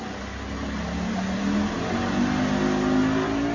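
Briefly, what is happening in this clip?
Mercury 175 hp outboard, fitted with the 200 hp model's engine computer, accelerating hard from a standstill.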